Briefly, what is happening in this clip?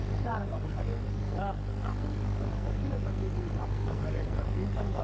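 A man speaking over a steady low hum, with a thin high-pitched whine running underneath.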